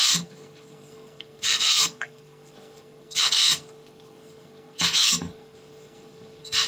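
Floury hands rubbing small bits of flour dough between fingertips and palm to roll them into hand-made semai: five short rubbing strokes, one about every second and a half.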